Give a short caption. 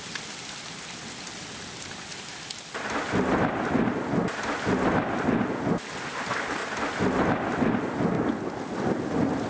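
Thunderstorm: heavy rain hissing steadily under long rolls of thunder.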